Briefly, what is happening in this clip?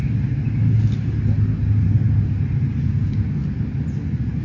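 Low, steady outdoor rumble of background noise with no clear speech, a few faint clicks over it.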